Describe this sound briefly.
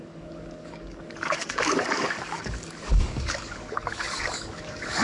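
Handling noise on a fishing boat.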